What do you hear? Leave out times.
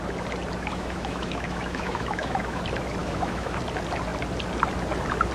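Mountain stream running over rocks.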